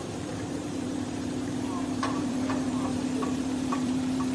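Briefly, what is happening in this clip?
Krah spiral-wound plastic pipe production line running: a steady motor hum under a hiss, with scattered sharp clicks.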